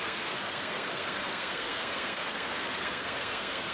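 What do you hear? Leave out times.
Heavy rain mixed with hail pouring down, a loud steady hiss that never lets up.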